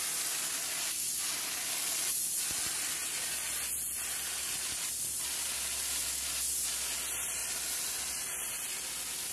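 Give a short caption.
Compressed-air hopper spray gun spraying textured paint onto a wall.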